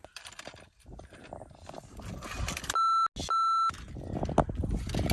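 Two short censor bleeps, one flat beep-tone each about a third of a second long, close together about three seconds in, laid over a swear word. Around them are irregular scraping and clattering of boots, hands and trekking poles on granite rock, growing louder in the second half.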